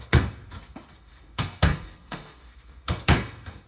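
A football being struck and rebounding in a small wooden-walled room: three pairs of sharp thuds, the two hits of each pair about a quarter second apart, repeating about every second and a half at a quick, even tempo.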